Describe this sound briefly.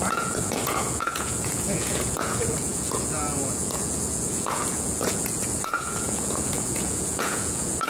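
Pickleball paddles hitting a hard plastic ball in a doubles rally.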